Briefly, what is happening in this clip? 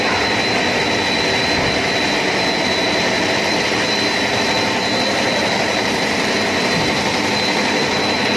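Steady running noise of snack-production-line machinery, motors and fans with a broad hiss.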